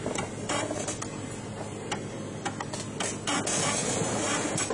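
Amiga 1200 floppy drive reading the Workbench 3.1 install disk during a file copy: irregular clicks and ticks of the drive head stepping, busier about three seconds in.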